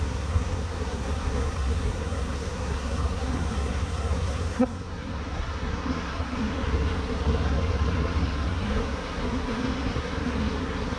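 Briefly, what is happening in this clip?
A large honeybee swarm buzzing steadily, with thousands of bees in the air as the swarm clusters.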